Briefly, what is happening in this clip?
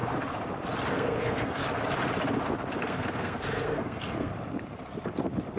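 GasGas ES700's single-cylinder four-stroke engine running while ridden off-road, its note rising and falling with the throttle, with frequent short knocks and clicks.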